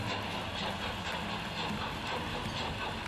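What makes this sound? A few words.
model locomotive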